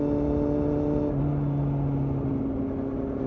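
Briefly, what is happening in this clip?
Kawasaki Z800 inline-four through its Akrapovic exhaust, heard from on the bike. It runs at a steady cruise.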